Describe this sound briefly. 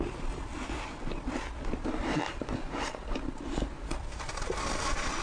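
Close-miked dry, squeaky crunching of powdery freezer frost being bitten and chewed, in irregular clusters of crunches.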